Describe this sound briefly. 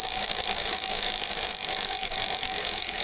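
Mountain bike rolling along a dirt forest trail.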